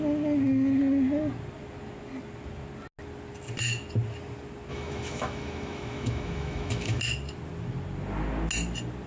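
Kitchen knife slicing bitter gourd on a plate, the blade clicking sharply against the plate three times, with fainter taps in between. A low hum dies away about a second in.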